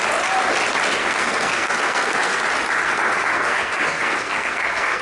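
Audience applauding: a roomful of people clapping, steady and dense.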